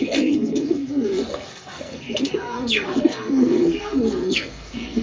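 A loft full of domestic pigeons cooing, many calls overlapping throughout, with a few short high chirps sweeping downward now and then.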